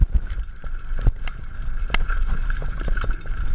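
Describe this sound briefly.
Mountain bike descending a rough dirt trail at speed: wind buffeting the camera's microphone, with frequent irregular rattles and knocks from the bike over bumps and roots, and a steady high buzz throughout.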